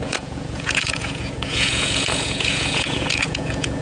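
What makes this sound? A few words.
car engine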